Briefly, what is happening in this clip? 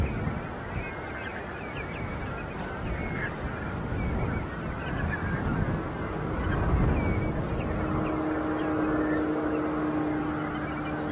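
A flock of coastal birds calling constantly with short, high honking calls over a low rumble.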